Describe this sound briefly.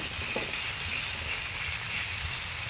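Ground meat sizzling steadily in a hot iron frying pan as it is stirred, with a few light scrapes of the utensil against the pan.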